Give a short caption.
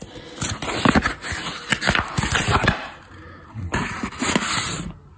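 Hands rummaging through a box, crinkling plastic baggies and paper in irregular bursts with scrapes and small clicks, with quieter gaps between.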